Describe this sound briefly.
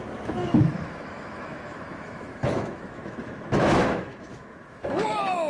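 Log loader's grapple gathering logs over its running engine: wooden logs knocking and clunking together.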